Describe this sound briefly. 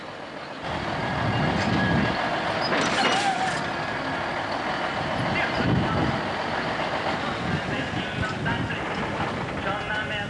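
Diesel engine of a heavy articulated truck running as it is manoeuvred, with voices in the background.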